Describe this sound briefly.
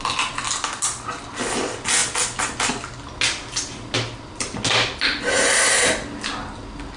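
Hard crawfish shells cracking and snapping at irregular intervals as they are broken open and peeled by hand, with a few longer wet sucking and eating sounds between the cracks.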